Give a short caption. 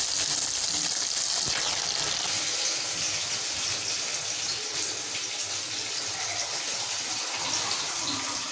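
Fish pieces deep-frying in hot oil in a pot.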